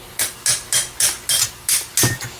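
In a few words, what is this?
punch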